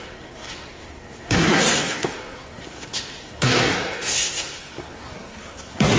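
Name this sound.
sandbag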